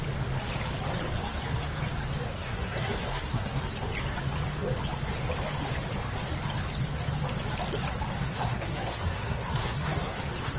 Utena, Lithuania, bridge study
first half of the recording: geophone on the railings of the bridge. seconds half: listening from the bridge with conventional microphones
Utenos rajono savivaldybė, Utenos apskritis, Lietuva